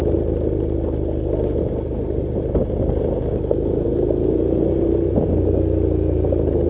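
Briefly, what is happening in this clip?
Honda NC700 motorcycle's parallel-twin engine running at low, fairly steady revs on a rough dirt track, its note rising and falling gently with the throttle, with rattling from the bike over the stones.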